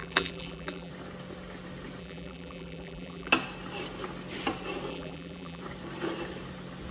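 Metal spoon clinking against a stainless-steel mesh strainer and the rim of a cooking pot as meat broth is spooned through it, a handful of sharp clinks spread apart, over a faint steady hum.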